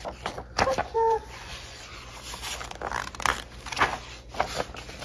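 Pages of a picture book being turned and handled: a string of soft paper rustles and flaps.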